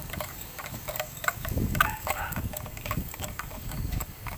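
Handling noise from a handheld camera outdoors: an uneven low rumble with scattered clicks and knocks as it is moved about.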